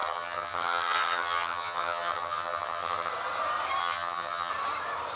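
A large flock of laying hens clucking and calling together in a dense, steady chorus of overlapping calls, over a low steady hum.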